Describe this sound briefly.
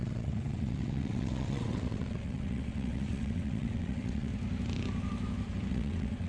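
Dirt bike engine idling steadily close by, with other trail bikes running on the track.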